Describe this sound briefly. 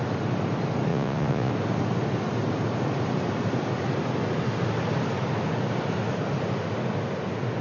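Powerful ocean surf breaking and washing continuously.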